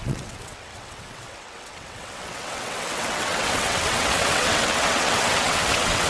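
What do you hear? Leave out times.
The Rockfish River, bank-full with snowmelt, rushing through rocky rapids.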